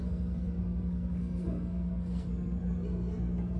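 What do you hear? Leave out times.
Interior of a moving city bus: engine and road rumble.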